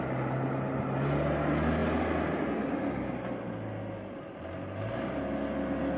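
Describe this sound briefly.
XCMG XT740 skid steer loader's diesel engine running.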